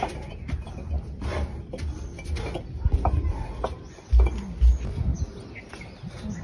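Chickens clucking faintly, with two dull low thumps about two-thirds of the way through.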